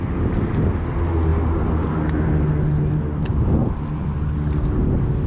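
An engine running steadily, with wind buffeting the microphone and two sharp clicks about two and three seconds in.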